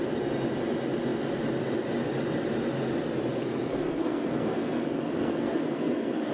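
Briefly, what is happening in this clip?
Jet aircraft cabin noise in flight.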